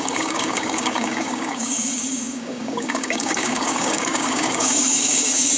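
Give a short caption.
Underwater sound of a scuba diver's breathing through the regulator: bubbles gurgling and crackling over a low steady hum.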